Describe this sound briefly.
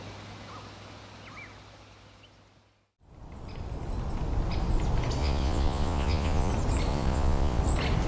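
Songbirds chirping with many short, high calls over a steady rushing outdoor noise.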